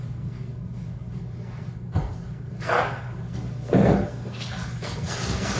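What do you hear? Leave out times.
Plastic canister filter and its hoses being set down inside a wooden aquarium-stand cabinet: a series of knocks and bumps.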